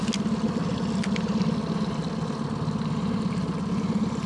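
Boat's outboard motor running steadily at trolling speed, a low even hum with a fast pulse. Two sharp clicks come about half a second and a second in.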